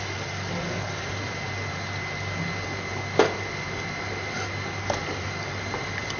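Steady hiss of a gas stove burner under an aluminium pan of simmering brinjal kulambu gravy. A metal ladle gives one sharp clink against the pan about three seconds in, with a few fainter taps later.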